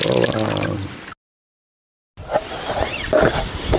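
A released pike splashing at the surface beside an inflatable boat as it darts off, a brief burst of splashing that cuts off abruptly. After a second of dead silence come faint scattered clicks and handling noise.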